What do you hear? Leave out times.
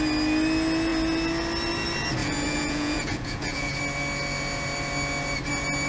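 Ginetta G55 GT4's 3.7-litre V6 race engine heard from inside the cockpit at racing speed. The engine note climbs and falls through the gears, with several sudden jumps in pitch at the gear changes.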